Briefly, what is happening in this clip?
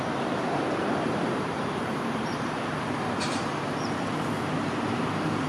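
Steady road traffic from cars and buses, an even hum with engine tones rising and fading under it.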